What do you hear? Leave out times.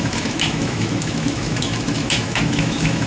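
Wood fire crackling in an open hearth.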